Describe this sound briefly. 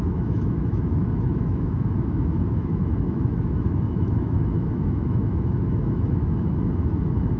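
Steady low roar of a Boeing 737 MAX 8's passenger cabin in flight: airflow and engine noise, even throughout.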